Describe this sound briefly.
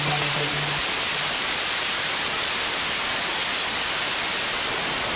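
Steady rush of wind over the microphone on a moving 50cc two-stroke scooter, its engine faintly audible underneath.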